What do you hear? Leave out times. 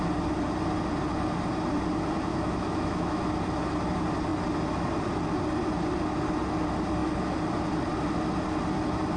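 Boeing 747-400 jet engines at idle thrust during taxi, heard from inside the cabin: a steady rushing hum with one held low tone.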